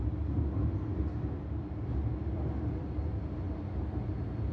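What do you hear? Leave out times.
MTR M-Train electric multiple unit running, heard from inside the passenger car: a steady, dense rumble of wheels and running gear with a constant low hum.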